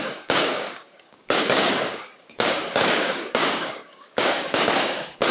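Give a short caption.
Aerial fireworks display.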